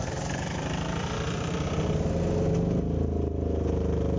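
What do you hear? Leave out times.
Tuk tuk (three-wheeled motor rickshaw) engine running with a fast, even putter.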